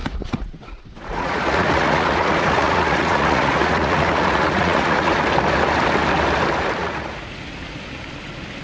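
A few footsteps, then the rushing of a mountain stream, loud for about six seconds before falling to a lower steady rush near the end.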